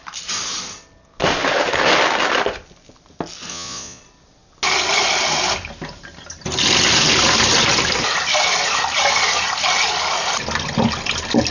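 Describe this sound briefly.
Knocks of a nonstick rice cooker inner pot and bags on a counter, dry white and brown rice grains poured into the pot with a rattling hiss.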